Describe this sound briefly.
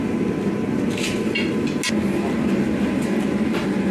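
Forced-air forge burner and blower running with a steady noisy hum.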